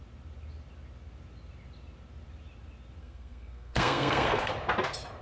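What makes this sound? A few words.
rifle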